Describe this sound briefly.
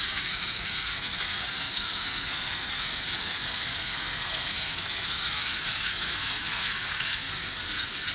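Geared motors and compound omni-wheels of a LEGO robot running across a tile floor.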